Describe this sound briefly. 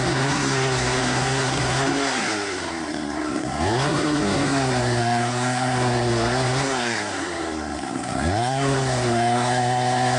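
Old Jonsered 80 two-stroke chainsaw revved over and over.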